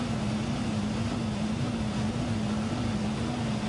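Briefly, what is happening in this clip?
Aircraft interior noise in flight, heard from inside the aircraft.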